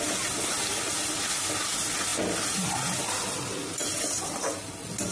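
Onion, tomato and spice masala sizzling in a metal wok as a metal spatula stirs and scrapes through it, with a few sharp knocks of the spatula against the pan. The masala is being fried down with a splash of water just added.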